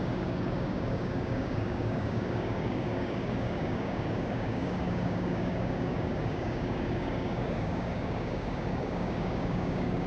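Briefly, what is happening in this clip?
Steady low machinery hum of a ro-pax ferry's engines and ventilation while manoeuvring alongside the quay, mixed with a constant rushing noise. The hum tones fade in and out a few times.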